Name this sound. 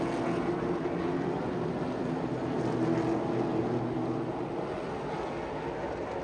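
race car engines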